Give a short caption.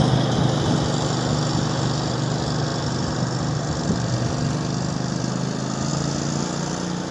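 Landmaster LM650 UTV's 653 cc engine idling.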